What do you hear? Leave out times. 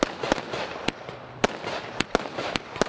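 Fireworks display firing in rapid succession.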